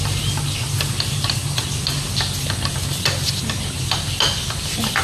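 Light, irregular clicks and crackles of eating at a table: crisp fried pancake being torn by hand and chopsticks against bowls and plates, over a steady low hum.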